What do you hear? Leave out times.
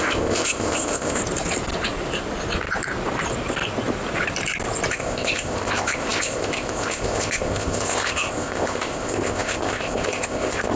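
Close-miked eating sounds: a person chewing and biting mouthfuls of chicken curry and rice eaten by hand, a dense run of small wet clicks and crunches.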